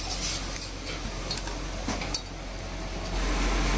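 Fire-roasted tomatoes squeezed and mashed by hand in a steel bowl: soft squelching with a few light clicks. About three seconds in, a louder, steady hiss from the wood fire under the cooking pans takes over.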